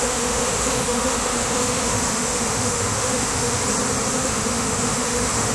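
Honey bee swarm buzzing in one steady, continuous hum, the bees clustered with some still flying around the cluster.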